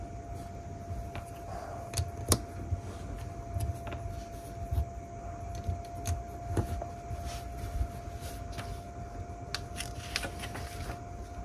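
Lego pieces being handled and snapped together: faint scattered clicks and light rattles, the sharpest click about two and a half seconds in and a quick cluster of clicks near the end, over a faint steady hum.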